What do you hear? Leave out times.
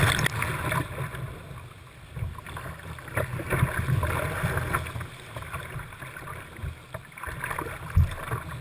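Whitewater rapids rushing past a river kayak, with paddle strokes splashing and water slapping the hull close to a deck-mounted camera.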